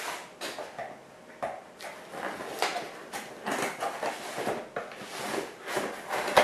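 Scissors cutting open a cardboard shipping box along its taped seam: irregular scraping and rustling of blade on tape and cardboard, broken by several sharp clicks, the loudest near the end.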